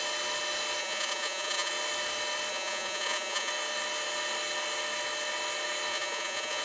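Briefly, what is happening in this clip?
Wood lathe running at steady speed with a high, even motor whine, spinning a cherry burl pen blank on a pen mandrel while a flat pad is held against the blank to finish it.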